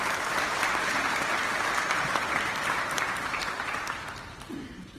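Audience applauding, a dense patter of many hands clapping. It tapers off about four to five seconds in.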